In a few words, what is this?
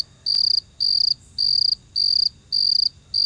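cricket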